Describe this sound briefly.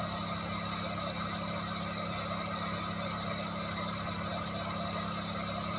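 Hot air rework station blowing steadily: a constant rush of air with a steady hum.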